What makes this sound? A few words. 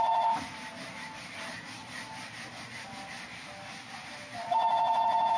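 telephone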